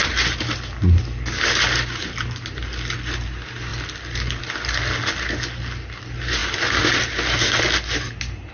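Paper fast-food wrapper crinkling and rustling in irregular spells as it is handled, with a soft low thump about half a second in.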